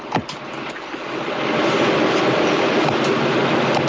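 A single click, then a steady hiss of telephone-line noise that swells about a second in, as the studio phone line switches from one caller to the next.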